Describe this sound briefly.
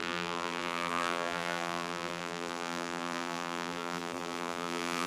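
Steady outdoor background noise: an even rushing hiss with no distinct event.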